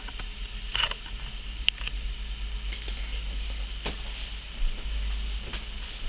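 Low rumble of wind buffeting the microphone, growing louder about four and a half seconds in, over a steady high hiss, with a few sharp clicks.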